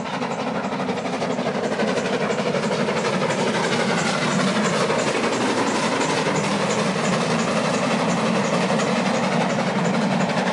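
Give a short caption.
GWR King Class four-cylinder 4-6-0 steam locomotive No. 6024 working hard at speed with its express train, the exhaust and the running of the train growing steadily louder as it approaches.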